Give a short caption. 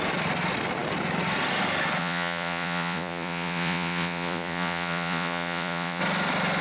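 Lifan 20 hp small petrol engine running steadily at idle, somewhat unevenly, with a faint misfire that the owner puts down to the spark plug.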